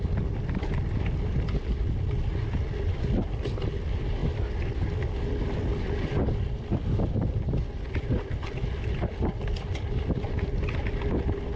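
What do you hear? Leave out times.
Wind buffeting the microphone over the rumble of a gravel bike's 700x38c tyres rolling on rough off-road ground, with many small knocks and rattles.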